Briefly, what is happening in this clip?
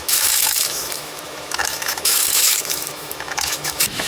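Hand tools working on an aluminium plate: scattered light metallic clicks.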